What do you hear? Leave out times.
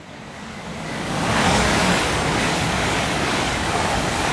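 Two coupled Great Western Railway Class 802 trains passing through the station at speed without stopping.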